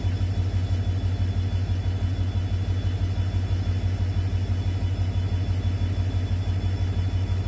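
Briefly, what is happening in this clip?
An engine idling steadily close by, with a loud, even low throb.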